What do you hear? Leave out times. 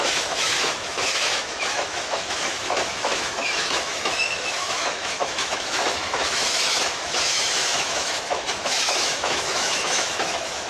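Loaded freight wagons rolling past, their steel wheels clacking over the rail joints in a steady run of clicks and rumble.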